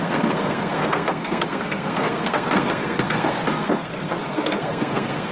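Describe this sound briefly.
Rain and hail striking an airliner's fuselage, heard from inside the cabin: a steady patter with sharp knocks at irregular intervals, a few of them much louder than the rest.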